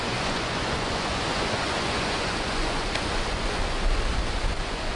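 Rough sea surging and breaking against rocks below a cliff, a steady rushing noise, with wind buffeting the microphone that grows louder about halfway through.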